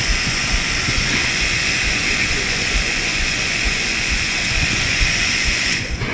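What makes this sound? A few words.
hiss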